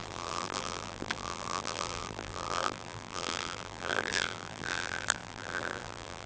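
Dry bamboo leaves, grass and stems rustling in short, irregular bursts as they are brushed and pushed aside, with a sharp click about four and a half seconds in.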